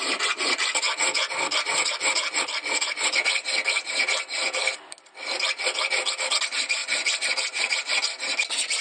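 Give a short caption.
Hand file stroked back and forth across a steel axe head clamped in a vise, a steady run of rasping strokes as the head is reshaped.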